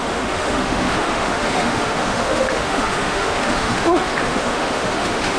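Steady rushing of a fast-flowing river, the Aare, its current running past the bank.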